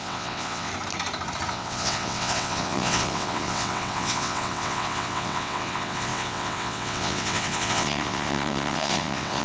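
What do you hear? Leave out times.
Swaraj 744 FE tractor's three-cylinder diesel engine running steadily while pulling a loaded trailer.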